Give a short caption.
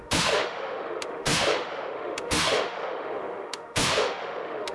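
Short-barrelled AK-pattern firearm fired in slow semi-automatic fire.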